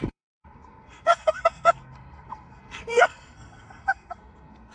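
Short, high-pitched vocal squeaks over faint background hiss: a quick run of four or five about a second in, one longer rising squeak about two and a half seconds in, then a few more short ones.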